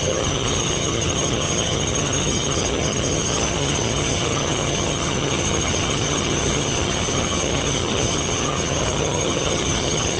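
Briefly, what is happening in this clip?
Night insect chorus, crickets among them: several steady high-pitched trills layered together, one broken into rapid short pulses, over a low steady rumble.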